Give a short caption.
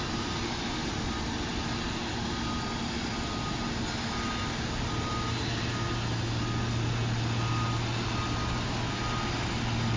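A Boeing 747-8F freighter and its tow tug on the ramp: a steady high jet whine over a broad rumble.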